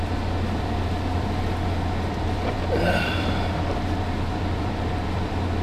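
Window air conditioner running with a steady low hum and even drone.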